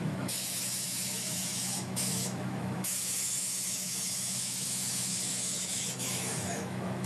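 Air-ride suspension of a customised Volkswagen Beetle venting air through its valves as the car lowers: a loud hiss starts about half a second in, cuts out briefly twice, then carries on until near the end. A steady low hum runs underneath.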